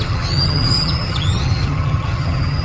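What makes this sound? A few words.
bird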